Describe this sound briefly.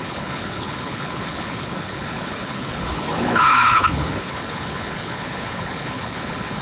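Steady rushing of a mountain torrent.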